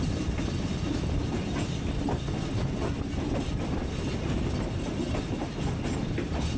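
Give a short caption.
Awam Express passenger train running steadily, heard from on board, with the constant rumble of the coach and the clickety-clack of its wheels over rail joints.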